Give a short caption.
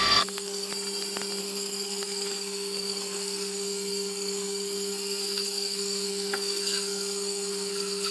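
Trespade electric meat mincer running steadily, its motor humming as it grinds pig's offal through a coarse plate.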